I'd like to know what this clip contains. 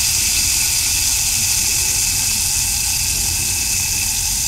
Alka Seltzer effervescent tablets sizzling
Alka-Seltzer tablets fizzing in water and fading out. Does not include the initial drop of the tablets into the water.
Recorded with a Neumann TLM 104.
water, sizzling, soda, alka-seltzer, medicine, effervescent, carbonated, sizzle, fizzle, fizz